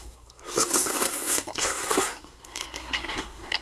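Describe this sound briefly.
Close-miked eating: a person chewing and crunching mouthfuls of Korean-Chinese food (tray jjajang with onions, and sweet-and-sour pork), with steady wet chewing and crunchy bites.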